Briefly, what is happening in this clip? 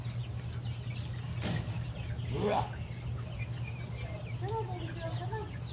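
Small flock of young hens peeping and clucking faintly at the coop, with many soft chirps throughout.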